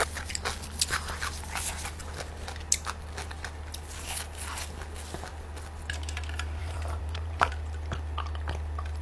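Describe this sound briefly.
Close-miked chewing and crunching, many small crackles and bites, as fermented pork roll (nem chua) is eaten with a fresh green chili and herbs, over a steady low hum.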